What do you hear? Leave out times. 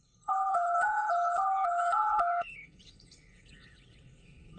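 Smartphone dialing a number: a quick run of about ten two-tone DTMF keypad beeps.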